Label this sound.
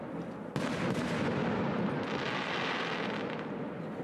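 fireworks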